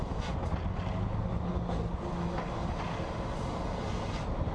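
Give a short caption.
Volvo FMX 460's 13-litre straight-six diesel heard through a broken, straight-through exhaust as the truck drives: a loud, continuous drone whose pitch shifts now and then with engine speed.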